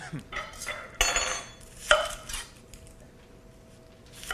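A chef's knife knocking and scraping on a cutting board as a red onion is trimmed and peeled: a few light knocks, a short ringing scrape a little over a second in, and a sharp knock at about two seconds.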